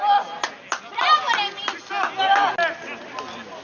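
Excited shouting at a football match during play around the goal, with about seven sharp cracks among the shouts over the first three seconds; it settles down near the end.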